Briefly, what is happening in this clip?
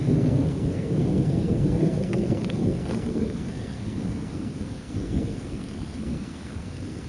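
Thunder rolling.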